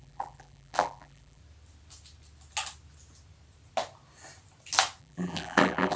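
Plastic shrink wrap on a Blu-ray case being slit and picked open with a small blade: a handful of sharp crackles and clicks, roughly a second apart, over a faint low hum.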